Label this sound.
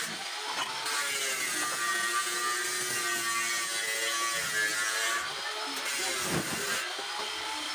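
angle grinder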